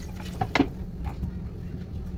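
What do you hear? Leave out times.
Hands squishing and turning raw chicken thighs in a liquid marinade in a plastic basin, over a steady low hum.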